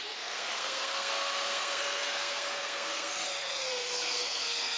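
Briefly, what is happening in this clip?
Angle grinder with a cut-off wheel cutting through spiral-wrapped steel culvert pipe: a steady motor whine over the hiss of the wheel biting the metal.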